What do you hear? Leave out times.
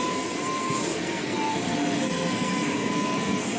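Automatic car wash tunnel running: a steady rush of water spray and machinery.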